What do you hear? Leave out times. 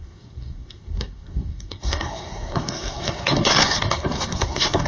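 Paper banknotes rustling and crinkling as a wad of bills is pulled from a clear plastic binder envelope and fanned through by hand.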